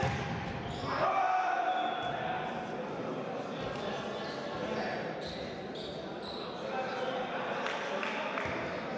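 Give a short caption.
Volleyball thuds echoing in a large sports hall: a run of ball impacts under players' voices, a quieter lull.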